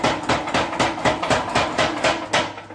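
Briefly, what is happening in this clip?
A 25 kg power hammer.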